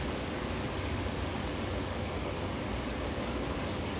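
Steady engine and propeller drone heard inside the cabin of a small propeller aircraft, a dense rumble with a faint steady hum above it.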